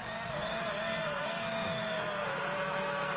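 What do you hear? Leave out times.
Cordless drill with a 3/16-inch bit boring a pilot hole up into a wooden ceiling stud.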